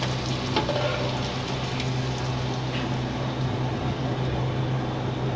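A puri deep-frying in hot oil in a steel pot, making a steady sizzle, with a steady low hum underneath.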